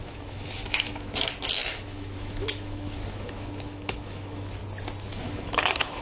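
Plastic LEGO Technic parts clicking and clattering as small pieces are pressed onto axles and pins and picked from a loose pile, with a denser rattle about five seconds in. A steady low hum runs underneath.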